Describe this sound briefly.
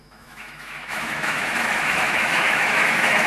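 A chamber full of senators applauding.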